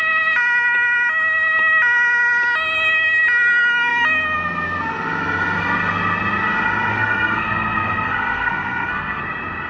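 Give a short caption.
German two-tone emergency siren (Martinshorn) on a Mercedes-Benz Malteser emergency van, its two notes alternating steadily and growing louder as the van approaches.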